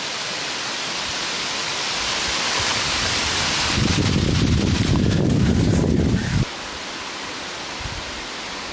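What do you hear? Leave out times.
Steady outdoor background hiss.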